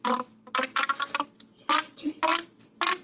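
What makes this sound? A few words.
pop tube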